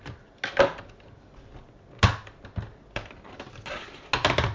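Plastic latches of an Asus X541UA laptop's keyboard deck clicking and snapping as the deck is worked with a screwdriver and pressed by hand. There are single sharp clicks about a second and about two seconds in, then a quick cluster of clicks near the end.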